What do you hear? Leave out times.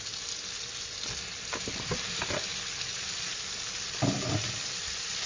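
Chili and spice paste sizzling in a frying pan as raw goat meat chunks go in.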